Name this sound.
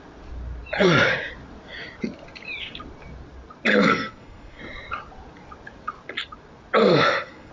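breathing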